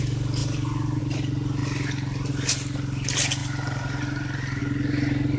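Riding lawn mower engine running at a steady speed, with a couple of short knocks or clicks in the middle.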